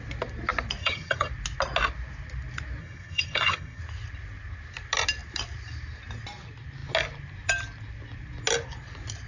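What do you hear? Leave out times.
Metal spoons and forks clinking and scraping on ceramic plates as people eat, in scattered sharp clinks.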